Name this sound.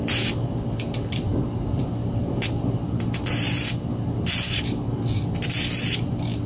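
aerosol can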